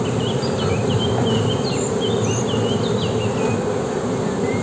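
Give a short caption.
Honeybees buzzing steadily over an opened hive with its frames exposed: a dense, even hum.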